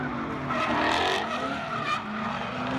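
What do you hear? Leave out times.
Two drift cars, one of them a Ford Mustang, with their engines revving up and down as they slide sideways.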